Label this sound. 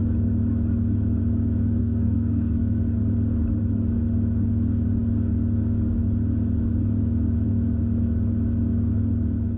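outboard motor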